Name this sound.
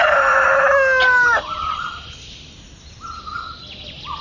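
chicken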